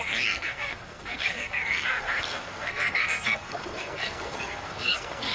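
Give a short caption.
A run of three animal calls. First a dolphin gives many quick whistles that rise and fall.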